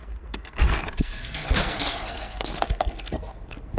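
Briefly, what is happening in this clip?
Metal shopping trolley rattling and clanking as it is pushed into a row of nested trolleys.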